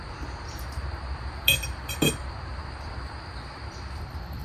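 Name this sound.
fork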